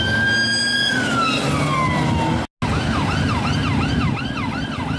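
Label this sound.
police siren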